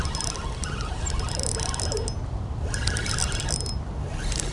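Fishing reel being cranked against a hooked fish, giving many quick ratcheting clicks from its gears and drag over a steady low rumble.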